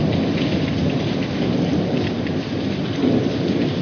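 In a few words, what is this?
thunderstorm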